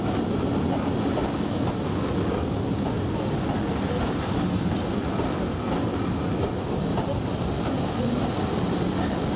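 Passenger coaches rolling slowly past along a station platform: a steady rumble of steel wheels on the rails.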